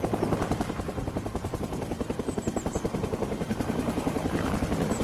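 Bell UH-1 Huey helicopter hovering, its two-blade main rotor beating in a rapid, even pulse.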